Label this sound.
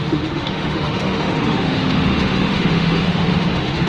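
pond water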